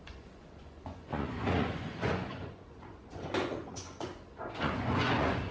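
Someone rummaging off-camera to fetch a pair of pliers: a run of irregular knocks, clicks and scraping rustles.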